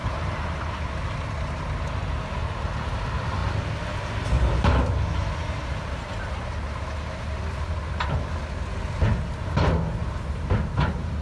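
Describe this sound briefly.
Heavy earthmoving machinery running with a steady low engine rumble.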